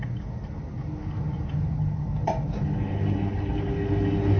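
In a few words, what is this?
washing machine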